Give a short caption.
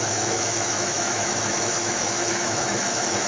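Small bench metal lathe running steadily with a constant whine, its tool facing off a cast iron backing plate spinning on the spindle.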